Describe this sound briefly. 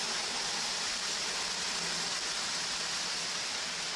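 O-scale three-rail toy trains running on a layout: a steady whirring rumble of motors and metal wheels on track, with a low hum.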